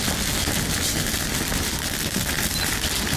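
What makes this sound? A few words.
fire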